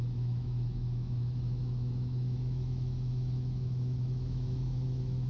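Twin-engine Piper Seneca V's two turbocharged six-cylinder piston engines and propellers heard from inside the cockpit in flight: a steady, unchanging drone with a strong low hum.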